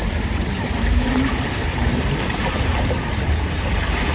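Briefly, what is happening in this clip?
Steady rush of river water with splashing as people wade through the shallow current, carrying a low rumble.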